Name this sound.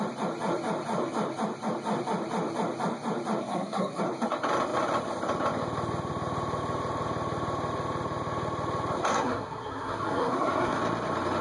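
bus engine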